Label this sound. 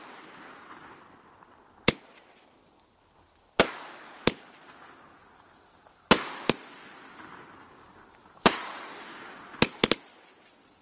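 fireworks cake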